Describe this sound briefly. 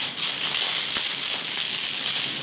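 Clear plastic wrapping crinkling and crackling as it is handled and pulled off an iron pipe lamp leg, coming and going in uneven waves.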